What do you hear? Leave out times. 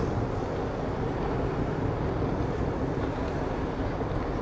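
Steady low rumble of a ro-pax ferry's diesel engines as it manoeuvres in harbour.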